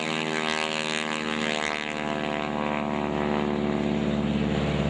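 Stearman biplane's radial engine and propeller droning steadily in a low fly-by. The pitch sinks slightly as it passes, and a low rumble grows toward the end.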